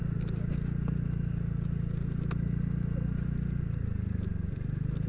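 A 125 cc scooter's engine running steadily at low speed, easing off slightly about three and a half seconds in.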